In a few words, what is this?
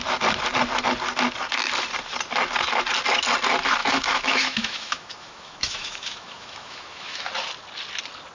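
hand saw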